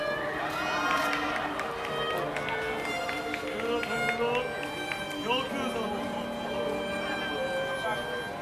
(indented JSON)
{
  "title": "Inokashira, Mitaka-shi, Tōkyō-to, Japonia - Park Performers",
  "date": "2015-01-24 15:30:00",
  "description": "Recorded during a saturday afternoon. Kichijouji and Inokashira Koen are very popular places among street performers and artists all around Tokyo. Here you can hear the mixture of several performances going on at once. Recorded with Zoom H2N.",
  "latitude": "35.70",
  "longitude": "139.58",
  "altitude": "53",
  "timezone": "Asia/Tokyo"
}